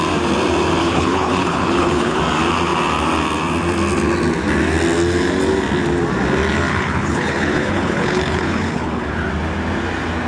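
A pack of 500 cc kartcross buggies racing on a dirt track, several engines running at once and revving up and down as they accelerate away, over a steady rumble.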